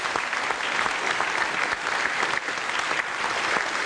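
Audience applauding: many people clapping steadily in a church.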